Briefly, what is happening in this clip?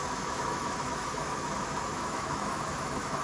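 Dry ice blasting machine's nozzle blasting compressed air and dry ice pellets against a carpet floor mat: a steady hiss with no let-up.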